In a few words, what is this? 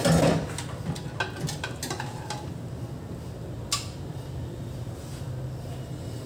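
kitchen tongs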